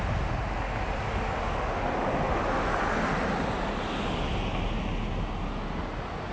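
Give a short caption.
Steady road and wind noise from a car driving, with a low rumble and wind buffeting the camera's microphone.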